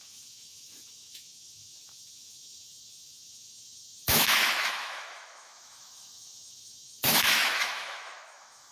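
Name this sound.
rifle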